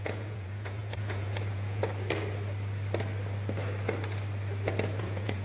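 Irregular sharp taps and clacks, about two a second, of chess pieces being set down on a board and chess-clock buttons being pressed in a fast blitz game, over a steady low hum.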